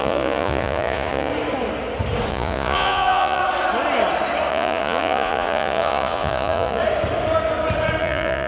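A basketball being dribbled on a hardwood gym floor, the bounces echoing in a large hall, with players' indistinct voices calling out.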